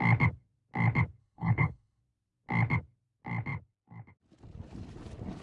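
A frog croaking six times in a steady series, each croak a quick double note, the last one fainter. A faint steady hiss comes in near the end.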